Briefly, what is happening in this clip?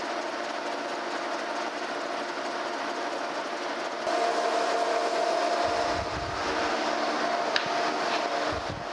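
Horizontal boring mill running steadily with a whine from its drive, taking light facing cuts across the pads of a rough casting.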